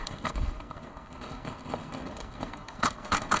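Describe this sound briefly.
Airsoft rifle firing sharp single shots: a pair, another pair, a lone shot.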